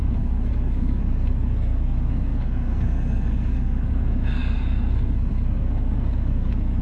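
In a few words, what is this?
siren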